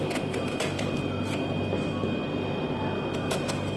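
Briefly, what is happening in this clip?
Kitchen knife peeling strips of skin off an eggplant held in the hand: a scattering of faint, sharp little clicks as the blade cuts through the skin, over a steady faint hum.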